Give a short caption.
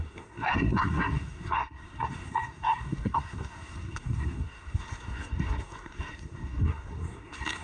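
Miniature schnauzers barking.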